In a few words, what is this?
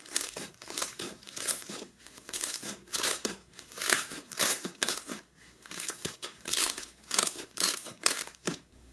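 slime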